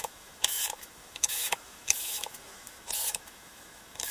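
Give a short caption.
DeWalt cordless drill-driver driving screws into the back panel of a speaker cabinet, in a series of short bursts with brief pauses and small clicks between them.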